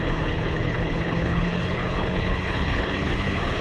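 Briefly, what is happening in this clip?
Race car engine heard onboard at racing speed.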